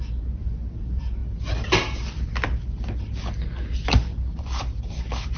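Basketball trading cards being flicked through and laid onto piles: a run of irregular soft flicks and slaps starting about one and a half seconds in, the sharpest about two and four seconds in.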